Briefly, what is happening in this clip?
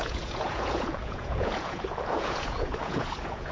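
Shallow saltwater splashing and sloshing around a cast net as it is hauled in and thrown for bait minnows, with many small sharp splashes and drips.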